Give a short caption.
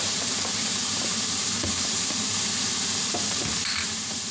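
Sliced ampalaya (bitter melon) sizzling steadily in a frying pan, with a spatula ticking and scraping against the pan as it is stirred.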